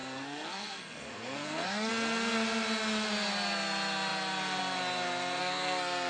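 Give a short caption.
Gasoline chainsaw cutting through a 12-inch block of solid pine, three cuts in a row. The engine holds a steady pitch under load through each cut.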